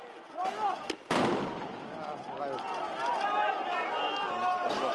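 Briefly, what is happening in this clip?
Stun grenades going off.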